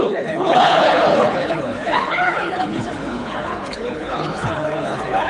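Many people talking over one another: a chattering crowd of spectators, with one voice louder right at the start.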